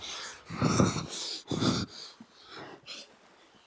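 A man's heavy, wheezing breaths: three loud ones about a second apart, then weaker ones that trail off.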